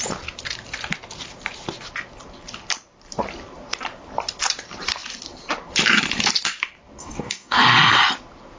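Close-miked eating sounds: a person chewing and crunching food, with many small sharp mouth clicks. Two louder noisy stretches, about six and seven and a half seconds in, as juice is sucked through a straw from a juice box.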